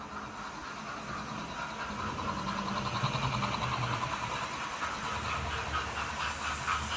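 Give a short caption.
Model railway steam locomotive hauling coaches, its motor running and wheels clicking rapidly and rhythmically over the track, growing louder as the train draws near and passes.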